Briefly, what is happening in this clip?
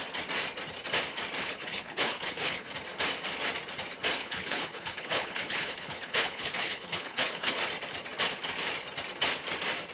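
Motor-driven multi-pestle stamp mill pounding red pepper in its mortars: a steady, rapid run of knocks as the pestles rise and drop in turn.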